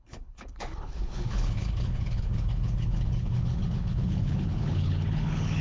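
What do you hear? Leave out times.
1976 Ford F-350's carbureted engine cold-started after two years unstarted.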